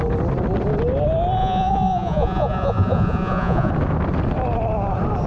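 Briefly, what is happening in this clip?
Launched roller coaster train running at speed through the track, a loud steady rumble with wind buffeting the microphone.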